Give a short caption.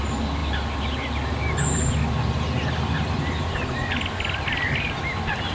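Several birds singing and calling together: a mix of short chirps and rapid trills.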